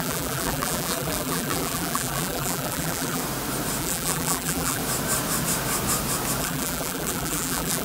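Thin paintbrush stroking oil paint onto the painting: soft scratching of short, quick strokes that grow busier about halfway through, over a steady low hum.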